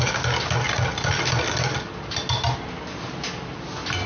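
Wire whisk beating egg yolks with sugar and cornstarch for pastry cream in a glass bowl, the strokes coming about three to four a second and tapping against the glass. The whisking stops about two seconds in, and a couple of light clicks follow.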